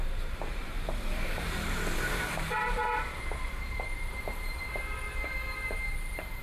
Baoqing Road, Shanghai - Follow the footsteps
Walking in the street, Follow the footsteps, Binaural recording, Zoom H6+ Soundman OKM II